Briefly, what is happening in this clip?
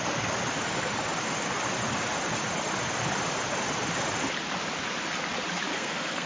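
Steady rushing and splashing of a shallow forest stream flowing over rocks. A thin, high, steady whine comes and goes over it for most of the time.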